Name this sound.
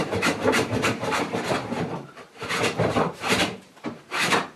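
hand plane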